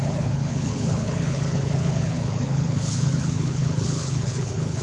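A steady, low engine-like drone, as from a motor vehicle running, with no breaks.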